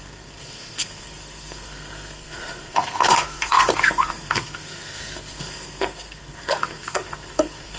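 Light clicks and knocks of a stamp on its clear block being pressed, lifted off the card and set down on the craft mat, busiest about three seconds in, with a soft rustle of paper.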